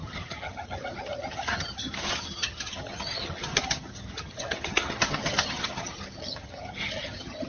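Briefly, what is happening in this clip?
A flock of domestic fighting pigeons feeding together on the ground: cooing and calls, wing flaps and pecking.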